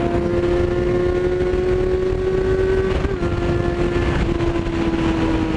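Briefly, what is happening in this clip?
2003 Kawasaki ZX-6R (636) inline-four engine running at high revs at freeway speed, over a steady rush of wind noise.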